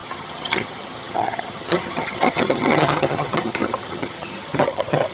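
Plastic clicks and knocks as a canister filter's lid is unclipped and lifted off the water-filled canister, with water dripping and splashing as it comes away. The busiest handling noise falls in the middle.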